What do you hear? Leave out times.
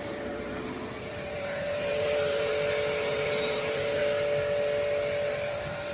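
Clif Max domestic electric car washer (pressure washer) running under test, its motor and pump giving a steady hum under the hiss of the high-pressure water jet from the gun.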